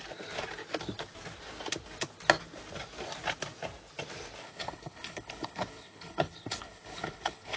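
Plastic lower dash trim panel of a 2009 Ford Edge clicking and creaking as it is tugged by hand, its retaining clip still holding. Irregular small clicks and knocks, the sharpest just after the start and about two and a half seconds in.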